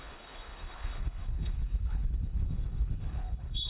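Wind buffeting the microphone, with faint distant shouts from the pitch. Near the end a referee's whistle starts a steady, shrill blast.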